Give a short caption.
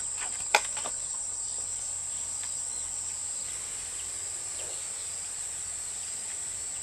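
Insects chirring in a steady, high-pitched drone.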